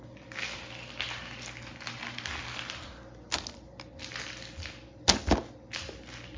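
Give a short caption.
Small plastic animal figures clattering and rustling as they are stirred around in a box full of them: irregular clicks and knocks.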